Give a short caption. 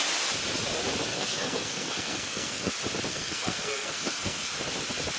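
Heavy thunderstorm rain pouring onto pavement in a dense, steady hiss.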